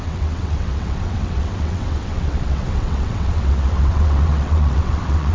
Soundscapes > Indoors
Inside apartment building
In this recording, i'm located inside a living room. It is so quiet you could hear a pin drop. You are still able to pick up the sounds of cars driving by because I'm sitting next to the balcony.